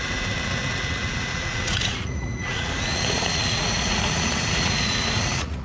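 Electric drill running with a steady high whine as its bit bores through a plastic dash bezel, in two runs with a short stop about two seconds in; the second run cuts off about a second before the end.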